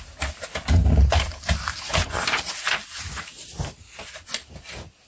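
Magazine pages being turned and handled: a run of paper rustles and crinkles, with a soft heavier thud about a second in as the page settles, then lighter rustling that fades.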